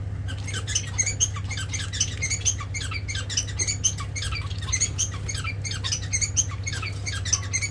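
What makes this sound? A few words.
finch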